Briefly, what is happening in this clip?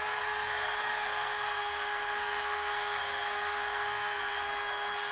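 Goxawee rotary tool (a generic Dremel) running with a steady whine, its felt polishing wheel burnishing the plastic button openings of a remote housing.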